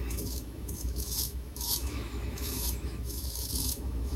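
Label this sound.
razor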